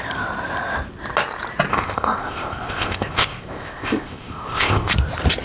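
Handling noise as a handheld camera is carried and things on a makeup vanity are moved: a string of sharp clicks and knocks, the loudest about one and a half seconds in and a cluster near the end, over light rustling.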